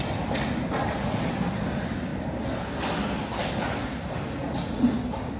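Ice hockey in play: skate blades scraping the ice and sticks clacking, over a steady rink rumble, with several short sharp scrapes.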